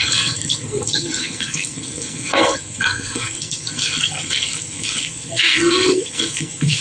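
A hand squishing and mixing wet vegetable pakora batter of shredded potato and leafy greens in a stainless steel bowl: faint, intermittent wet squelching, with one sharper click about two and a half seconds in.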